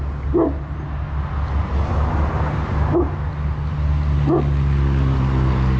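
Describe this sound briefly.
A dog barking about a dozen times in short single barks, spread irregularly, over a steady low engine rumble.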